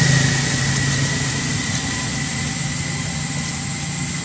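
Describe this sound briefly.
A motor vehicle's engine passing by.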